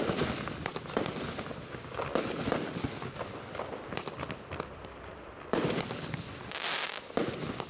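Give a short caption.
238-shot compound fireworks cake firing. First comes a rapid run of sharp pops and bangs.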